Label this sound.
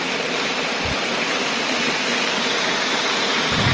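stream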